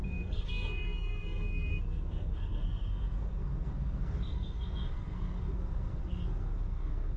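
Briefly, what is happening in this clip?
Steady low rumble of a moving bus's engine and road noise, with vehicle horns honking over it.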